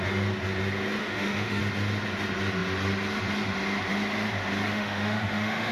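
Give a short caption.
Vehicle engines labouring under heavy load, an old 4x4 towing a pickup truck through deep mud, with a steady drone that holds a fairly even pitch.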